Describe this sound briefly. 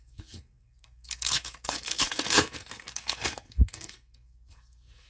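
Trading-card packaging being torn open, the cardboard blaster box and the packs' wrappers, with crinkling.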